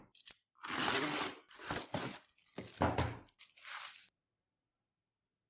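Paper mailer envelope being torn open and rustled, along with crinkling plastic packaging. A string of tearing and rustling bursts stops abruptly a little past three and a half seconds in.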